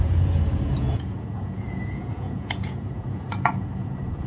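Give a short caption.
Metal spoon scraping through soft ice cream and clinking against a glass bowl and drinking glass.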